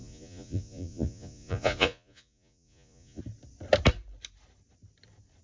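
Hand staple gun firing staples to fix a leather-look sheet onto a wooden board: sharp snaps, the loudest in two close pairs about two seconds apart, with fainter clicks and rustling of the sheet between.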